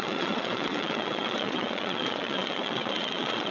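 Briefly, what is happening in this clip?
Battery-powered John Deere ride-on toy tractor driving: a steady electric motor and gearbox whine, with a high tone held on top, over the rumble of its plastic wheels on gravel and dirt.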